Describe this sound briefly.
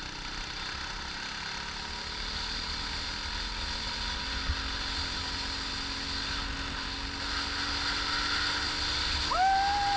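Briggs & Stratton LO206 single-cylinder four-stroke kart engine running at race speed, its pitch rising and falling as the kart slows for corners and accelerates out of them.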